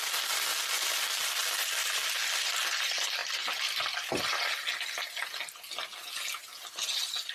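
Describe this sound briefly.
Flour-dredged chicken breast pieces sizzling as they brown in hot olive oil in a pan on medium-high heat.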